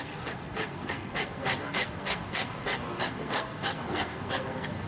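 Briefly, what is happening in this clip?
Courting European hedgehogs huffing and snorting.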